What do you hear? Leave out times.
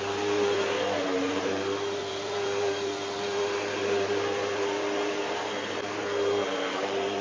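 Hoover WindTunnel upright vacuum cleaner running super loud as it is pushed back and forth over carpet.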